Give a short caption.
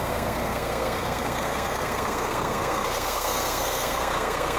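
MAN TGA 35.410 vacuum truck's diesel engine idling steadily.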